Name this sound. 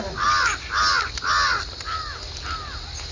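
crow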